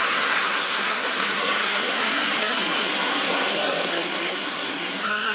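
Steady hiss of forest background sound, with a few short whistled bird calls: one under half a second in and a rising one near the end.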